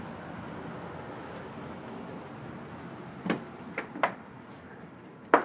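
Steady room hiss with a faint high buzzing whine, then about six sharp, irregularly spaced taps in the last three seconds: hard footsteps on a tile floor.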